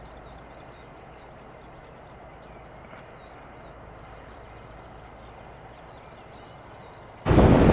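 Steady outdoor background with small birds chirping faintly and high. About seven and a half seconds in it cuts abruptly to the loud rushing of a shallow mountain stream running over stones.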